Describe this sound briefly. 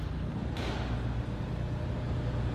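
Steady din of highway traffic with a low, even engine drone underneath.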